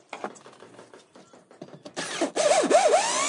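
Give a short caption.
A hammer strikes a wood chisel cut into a wooden door frame, in quick runs of sharp taps.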